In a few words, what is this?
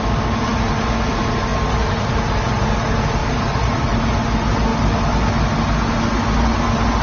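boat engine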